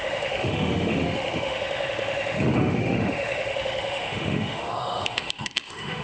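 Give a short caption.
John Deere 3235 reel mower's engine running steadily at idle.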